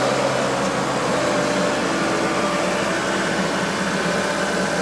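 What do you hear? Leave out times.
A 1980 Case 1845 Uni-loader skid steer's engine runs steadily while the machine works. A higher whine comes and goes several times over it, and a few sharp clanks ring out.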